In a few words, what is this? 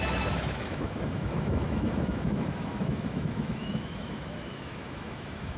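crowd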